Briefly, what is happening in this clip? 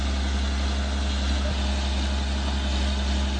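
Tata Hitachi EX110 excavator's diesel engine running steadily with a deep, even hum.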